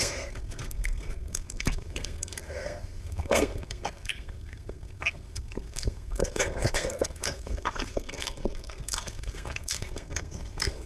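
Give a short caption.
Close-up eating sounds: chewing and wet mouth smacks while eating mashed boiled rice with dal and potato by hand, with fingers squishing the rice on a steel plate. Many short sharp clicks.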